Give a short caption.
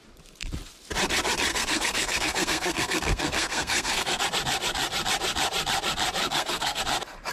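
Folding pruning saw cutting through small dead pine branches in bouts of quick back-and-forth rasping strokes.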